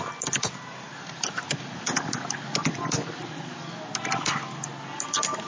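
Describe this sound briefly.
Computer keyboard being typed on: irregular key clicks, a few of them sharper and louder than the rest.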